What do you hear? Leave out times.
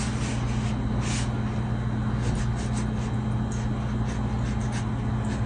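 A few soft rustles and scratches of a hand and fine brush moving on watercolour paper, over a steady low electrical hum.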